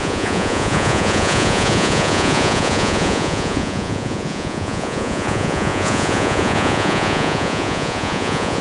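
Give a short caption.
Ocean surf.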